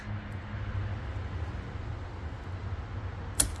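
A low steady hum with faint fingertip handling on plastic, then one sharp click near the end as the side-mirror wiring connector unlatches from its socket.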